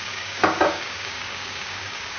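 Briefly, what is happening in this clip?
Diced chicken sizzling in oil in a non-stick frying pan while being stirred.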